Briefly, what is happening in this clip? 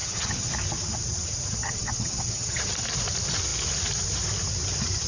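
Steady high-pitched drone of an insect chorus, with scattered crackles of dry leaves rustling as a newborn macaque moves its limbs in the leaf litter.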